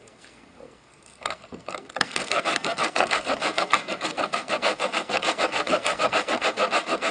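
Hand sanding of cured smoothing compound on the edge of an MQ-1B Predator's wing: quick, even back-and-forth rasping strokes that start about one and a half seconds in and grow louder. The sanding works the filler down to match the wing's contour.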